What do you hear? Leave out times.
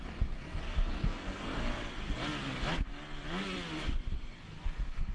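Yamaha YZ250F single-cylinder four-stroke motocross engine under hard riding, the revs climbing and dropping off again and again as the throttle is opened and shut through the turns. Many short knocks are heard from the bike over the rough track.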